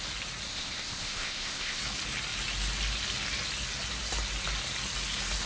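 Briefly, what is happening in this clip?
Wagyu beef and chopped meat frying in hot oil in a nonstick pan: a steady sizzle.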